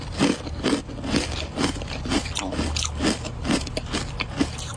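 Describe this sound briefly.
Ice being bitten and chewed: a continuous run of sharp, crackling crunches.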